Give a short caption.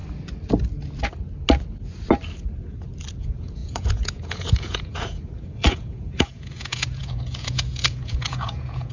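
Dry papery onion skin being peeled off with a small knife, in repeated short tearing strokes.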